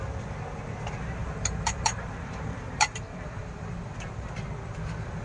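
A metal spoon clinking against metal cookware while boiled corn is scooped into a cup: three quick clinks a little under one and a half seconds in, then a single sharper one about a second later, over a steady low rumble of street traffic.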